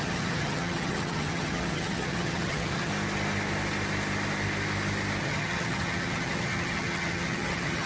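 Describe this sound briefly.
Aquarium air pump running with a steady low hum over a hiss of airstone bubbling.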